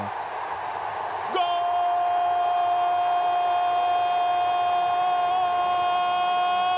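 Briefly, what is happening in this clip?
Stadium crowd noise as a goal goes in.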